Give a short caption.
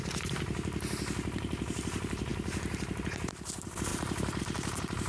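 Stationary pump engine running steadily with a rapid, even khat-khat knocking beat. A few brief clicks of handling sound over it.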